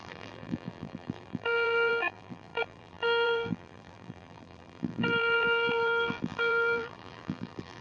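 Metal detector giving a steady beep tone in five separate signals of varying length, from short blips to about a second, as its search coil is swept over a dug-out clod of soil: it is signalling a metal target inside the clod. Small taps and rustles of the coil and grass between the signals.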